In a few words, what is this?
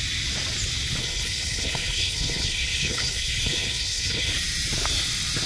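cat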